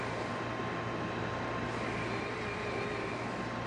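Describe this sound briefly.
Rush Model 380 drill grinder running, its wheel grinding a drill point held in the chuck.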